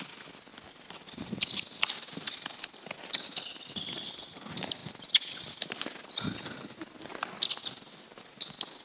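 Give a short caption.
Basketball being dribbled on a hardwood court, with irregular bounces and footsteps, and rubber-soled basketball shoes squeaking as players cut and change direction.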